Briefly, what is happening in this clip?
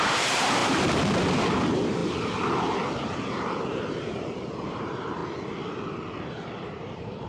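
Jet aircraft engines on an aircraft carrier's flight deck.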